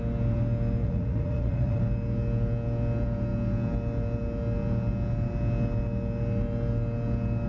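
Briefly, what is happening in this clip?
Jet airliner engines heard from inside the passenger cabin during the climb after takeoff: a loud, steady drone with several held tones over a low rumble, one of them pulsing slowly and regularly.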